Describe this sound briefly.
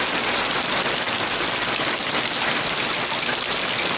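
Heavy rain falling steadily, a dense even hiss of drops.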